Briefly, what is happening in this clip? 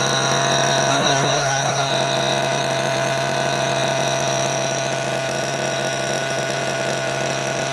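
Kyosho nitro engine in a 1/8-scale buggy idling steadily through its tuned pipe, a new engine on its first run on 20% nitro.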